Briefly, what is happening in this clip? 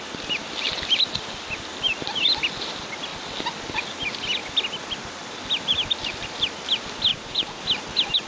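Ducklings peeping without pause, many short high-pitched peeps overlapping, over a steady background hiss.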